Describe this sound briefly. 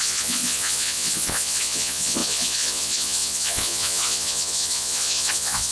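Underwater coral reef soundscape: a dense, steady crackle of countless tiny clicks, typical of snapping shrimp, with scattered louder sharp snaps and short low pulses throughout.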